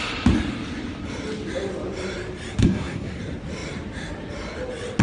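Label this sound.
dumbbell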